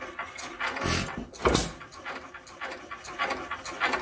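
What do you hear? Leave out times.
International Harvester hit-and-miss stationary engine with buzz-coil ignition running.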